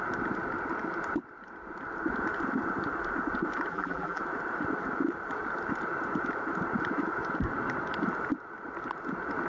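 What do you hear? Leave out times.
Underwater ambience picked up by a submerged camera: a steady muffled hiss with many scattered sharp clicks and crackles and irregular low thuds.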